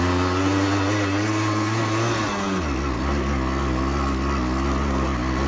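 Yamaha RX-100's two-stroke single-cylinder engine running under load as the motorcycle climbs a rocky dirt track. Its pitch climbs for about two and a half seconds, then drops and holds steady.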